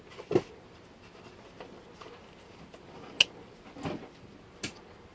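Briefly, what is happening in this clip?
Spring-assisted folding pocket knife handled in the hand: scattered faint clicks and taps.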